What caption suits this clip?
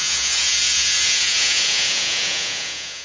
Magic Spell Fairy Dust
Designed magic spell sound using a bell tree as a source.
Designed, Fairy, Magic, Spell